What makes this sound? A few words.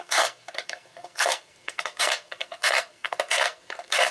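metal clinks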